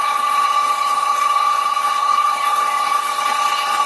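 VFD-driven electric motor of a vintage Karger lathe running at steady speed, giving a constant high-pitched whine with several fainter overtones, while a twist drill bores into the spinning metal workpiece. The motor's hold-down bolts have just been tightened to stop it vibrating.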